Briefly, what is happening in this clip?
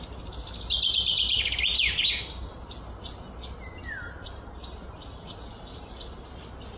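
Outdoor birdsong: several birds chirping and calling.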